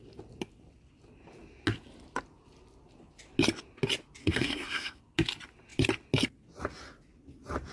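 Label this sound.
kitchen knife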